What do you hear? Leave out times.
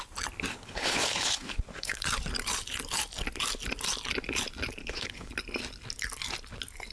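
Close-miked eating sounds: crunchy bites and chewing of crispy fried food, a continual irregular crackle of crunches throughout.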